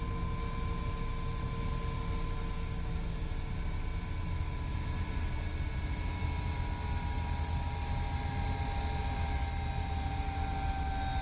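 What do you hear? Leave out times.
Sikorsky S-58T helicopter's Pratt & Whitney PT6T Twin-Pac turboshaft engines and rotor running on the ground, heard inside the cockpit: a steady turbine whine over a low rumble.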